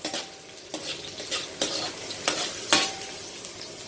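Chopped ginger and garlic sizzling in canola oil in a pan, with a utensil scraping against the pan several times in the first three seconds as they are stirred. The sizzle keeps on alone near the end.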